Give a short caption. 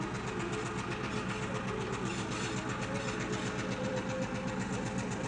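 Diesel locomotive engine running steadily under load as it hauls a passenger train, growing slowly louder.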